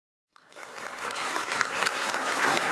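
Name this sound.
audience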